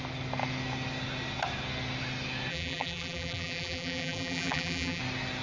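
Golden retriever puppy chewing a stick, with two sharp cracks about three seconds apart, over a steady low hum.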